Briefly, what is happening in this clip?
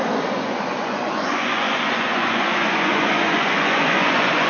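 Pressure washer wand spraying a wooden deck.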